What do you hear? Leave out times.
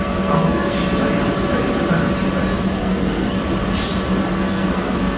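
Stationary electric multiple-unit train humming steadily at the platform, its onboard equipment giving a constant mid-pitched drone with a few steady tones.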